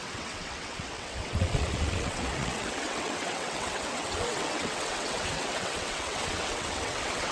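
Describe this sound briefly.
Steady rush of a fast-flowing river running over rocks.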